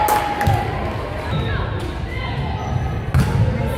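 A volleyball bouncing on a hardwood gym floor: a few light bounces early, then one sharp, loud bounce a little past three seconds in, echoing in the gym. Voices chatter in the background.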